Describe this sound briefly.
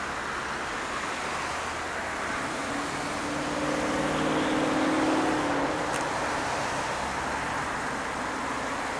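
City road traffic: cars driving through an intersection, with steady road noise.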